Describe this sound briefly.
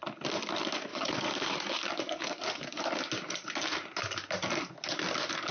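Plastic packaging of rice cakes crinkling in irregular bursts as the pack is handled and the cakes are pulled out.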